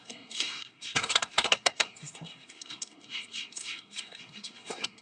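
Hard-boiled egg shell crackling and clicking as fingers peel it off, with a quick run of sharp crackles between one and two seconds in.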